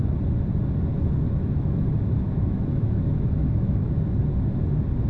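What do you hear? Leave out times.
Steady jet airliner cabin noise from the turbofan engines, a low even rumble with a faint steady tone, heard from inside the cabin. It does not rise or fall in level.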